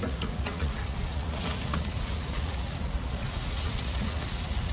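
Food sizzling and charcoal crackling on a kamado-style charcoal grill: a steady hiss with scattered small pops, over a low rumble.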